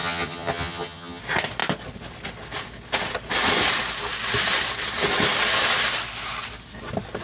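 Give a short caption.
A cardboard shipping box being opened by hand and its packaging handled: scattered knocks and clicks.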